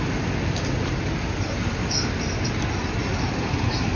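Steady low rumble of bus engines running nearby, with a few short high-pitched chirps about two seconds in.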